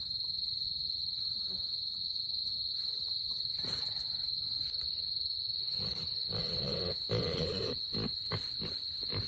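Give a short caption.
Steady high-pitched drone of insects.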